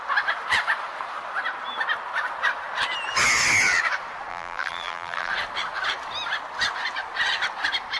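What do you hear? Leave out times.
A flock of gulls calling, many short overlapping calls, over a steady rushing noise. A few louder bursts of noise cut through.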